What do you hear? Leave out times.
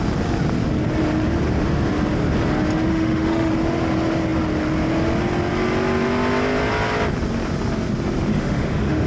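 A-Hobby dirt track race car engine heard from inside the cockpit at racing speed. Its note climbs steadily.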